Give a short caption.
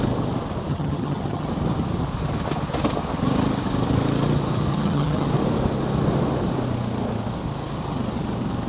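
Motorcycle engine running on a rough dirt track, its pitch rising and falling with the throttle, over a steady rush of wind and road noise.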